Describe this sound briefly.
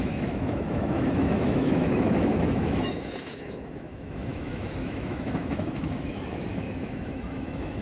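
Freight train boxcars rolling past close by: a steady rumble and rattle of steel wheels on the rails.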